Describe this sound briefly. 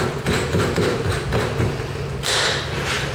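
Workshop tool handling while a cordless drill is readied: a heavy thud, a few light taps, a sharp clack.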